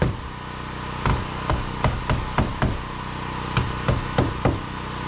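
Poplar bark siding being fastened to a cabin wall: sharp knocks in quick groups of three to six with short pauses between, over a steady hum.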